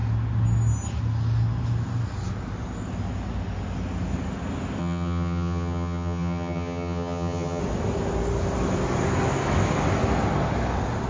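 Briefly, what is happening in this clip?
Road traffic: a low, steady engine rumble.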